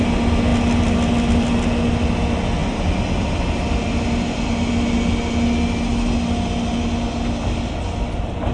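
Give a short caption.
EF64 electric locomotive and its coaches standing, giving a steady hum over a low rumble.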